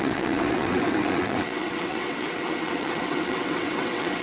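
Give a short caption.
TSE95-P co-rotating twin-screw food extruder line running, a loud steady mechanical noise.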